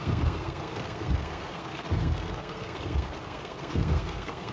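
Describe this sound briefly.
Heavy rain drumming on a car's roof and windshield.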